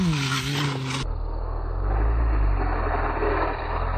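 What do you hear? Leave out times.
Large-scale electric RC off-road trucks running on a dirt track. The motor whine rises and falls in quick throttle pulses, and the tyres scrape through loose dirt.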